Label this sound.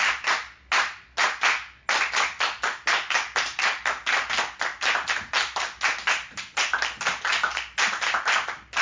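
clapping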